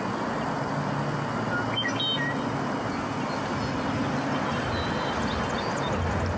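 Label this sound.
outdoor ambience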